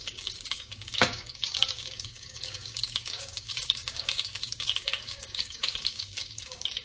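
Brown sugar sizzling and crackling steadily as it bubbles and browns in a hot pan, with one sharp click about a second in.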